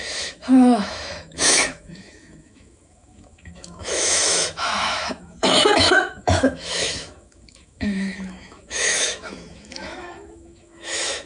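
A woman coughing repeatedly and breathing hard between coughs, from the burn of extra-spicy noodles; a burst of hard coughing about halfway in is the loudest.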